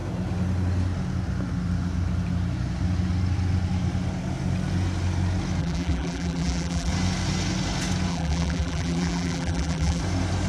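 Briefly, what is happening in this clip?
Engine of a small rice-hauling tractor running steadily with a low hum while it hauls a heavy load of rice sacks.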